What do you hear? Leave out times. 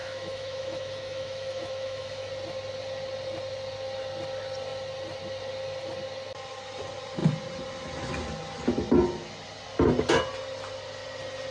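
Steady electrical hum with one fixed tone.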